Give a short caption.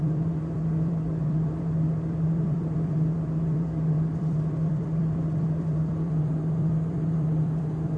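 Cabin drone of a small twin-turboprop airliner climbing after take-off: a steady deep propeller hum over engine and rushing air noise, heard from inside the cabin.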